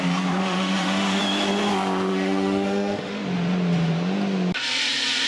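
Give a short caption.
Competition cars at full throttle on a tarmac hill climb, the engine note climbing with revs and dropping at each gear change.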